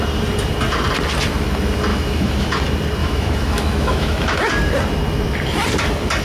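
A Thule Tepui rooftop tent's travel cover being worked by hand at its edge: a few short scrapes and rustles, the loudest about four and a half seconds in, over a steady background hum.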